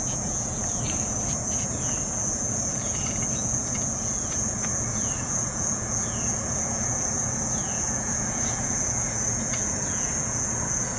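Insects trilling steadily in a high pitch, with short falling chirps repeating about once a second over a low background rumble.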